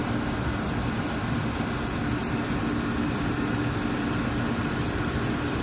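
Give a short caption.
Grinding machine grinding a metal die, running steadily: an even noise with a low steady hum and fainter higher steady tones.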